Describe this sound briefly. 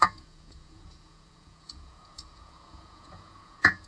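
Hands working the accessory drive belt around its pulleys.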